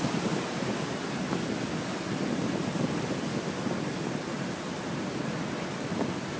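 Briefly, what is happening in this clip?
Steady rush of water churned along the hull of a moving passenger ferry, mixed with wind on the microphone.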